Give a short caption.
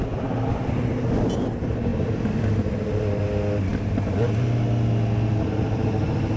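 A sport motorcycle's inline-four engine heard from on board at road speed.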